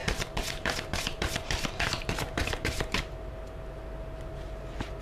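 Tarot cards being shuffled by hand: a quick run of soft clicks and slaps that stops about two and a half seconds in. A faint steady hum runs underneath.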